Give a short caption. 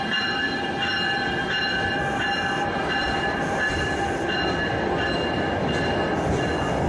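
NJ Transit commuter train running slowly alongside the platform, its wheels squealing against the rails in several high steady tones that pulse over the rumble of the cars.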